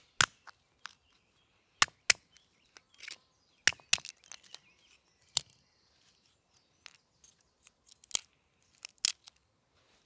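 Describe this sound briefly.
Walnuts being cracked open: many sharp, irregular cracks and snaps of shell breaking.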